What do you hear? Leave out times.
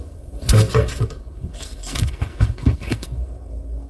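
Handling noise: a handful of separate knocks and scrapes as a plastic drink bottle is moved about close to the phone.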